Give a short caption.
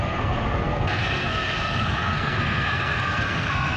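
Boeing 767-300 jet airliner taking off: a loud, steady jet roar with engine whines that slide down in pitch as it passes.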